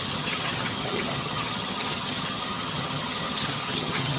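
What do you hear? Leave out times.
Hand mixing crumbly flour dough in a stainless steel bowl: fingers rubbing and scraping the mixture against the steel.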